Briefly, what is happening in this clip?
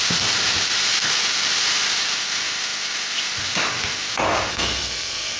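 Mixed vegetables sizzling in a nonstick wok, with a steady hiss.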